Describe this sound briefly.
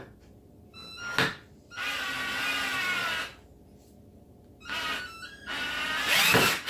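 Cordless drill driving a screw into a wooden dowel post.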